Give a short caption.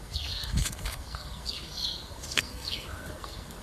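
Taramundi 445 knife whittling a thin wooden stick.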